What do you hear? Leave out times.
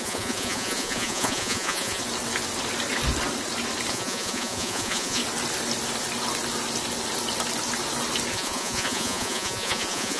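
Marinated pork chops frying in garlic butter in a nonstick skillet: a steady sizzle full of small crackles. There are scattered louder pops.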